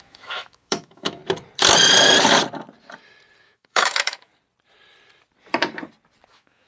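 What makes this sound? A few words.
cordless drill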